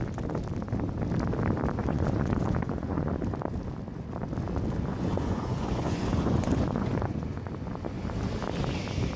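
Wind buffeting the microphone of a camera mounted on a moving road bike, a dense, rough rumble with constant flutter. Passing road traffic sounds under it, with a brighter hiss swelling around the middle and again near the end.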